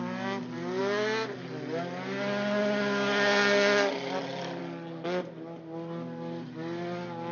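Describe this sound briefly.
Front-wheel-drive stock cars racing.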